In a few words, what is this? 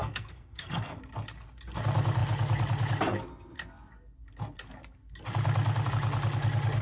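sewing machine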